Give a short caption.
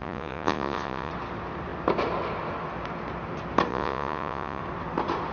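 Tennis rally on an indoor hard court: a ball struck by rackets.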